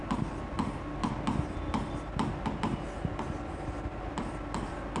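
Chalk writing on a blackboard: faint short taps and scratches as letters are stroked out, about two clicks a second.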